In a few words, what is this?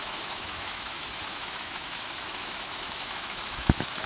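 rain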